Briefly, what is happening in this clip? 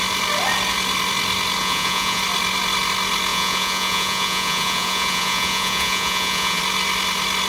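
Potter's wheel driven by an electric motor, running at a steady speed: an even hum with several steady high tones above it, unchanging throughout.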